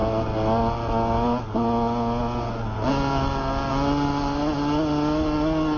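2001 Honda CR125R's single-cylinder two-stroke engine running as the bike is ridden. Its note dips briefly just under two seconds in and steps to a new pitch about three seconds in.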